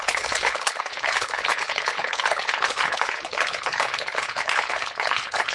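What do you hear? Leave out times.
The last chord of an accordion and brass band dies away.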